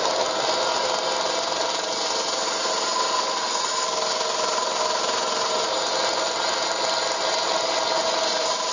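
Parkside PSDS 240 A1 combination bench grinder and belt sander running steadily, with a steel folding-saw blade held against the sanding belt: a steady motor hum under the hiss of metal being ground.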